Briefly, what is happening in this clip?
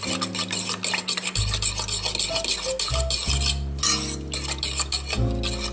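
A metal fork beating milk and eggs in an enamelled steel pot: rapid, continuous clicks and scrapes of the tines against the pot's sides and bottom, with a wet swish of the liquid.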